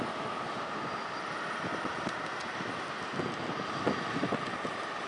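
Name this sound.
train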